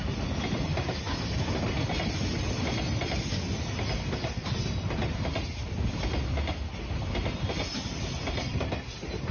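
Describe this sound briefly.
JR Freight container train passing close by: a heavy steady rumble from the container flatcars, with the wheels clicking over the rail joints.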